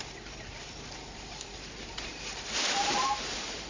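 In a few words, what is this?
bird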